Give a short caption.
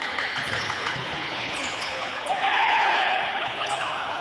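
Many voices of players and spectators calling and chattering, echoing in a gymnasium, with the sharp thuds of a futsal ball being kicked and bouncing on the hardwood floor.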